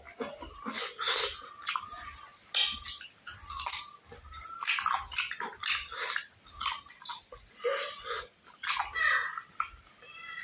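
Close-up wet chewing and lip-smacking of a mouthful of rice and pork curry, with irregular smacks and clicks.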